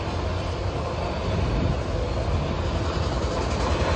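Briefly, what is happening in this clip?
Norfolk Southern freight train cars rolling past close by, a steady rumble of steel wheels on the rails.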